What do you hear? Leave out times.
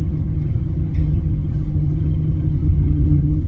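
Low, steady hum of running machinery in a ship's machinery space.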